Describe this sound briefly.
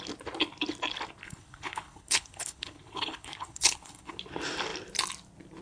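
Close-miked eating sounds: crunching bites into a pan-fried wrap of spicy noodles and egg, with wet chewing and many sharp crackles.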